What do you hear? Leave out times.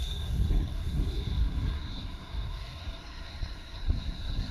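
Electric RC helicopter with a Scorpion 4025-890 brushless motor on a 6S battery flying overhead: a steady high whine from motor and rotor over an uneven low rumble.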